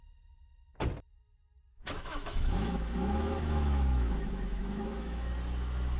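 A short thud about half a second in, then a Suzuki Swift's engine comes in suddenly and revs hard as the car pulls away and accelerates, its pitch rising and falling twice. It cuts off just before the end.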